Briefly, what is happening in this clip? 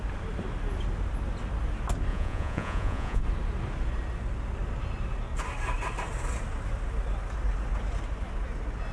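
Town street ambience: a steady rumble of car traffic.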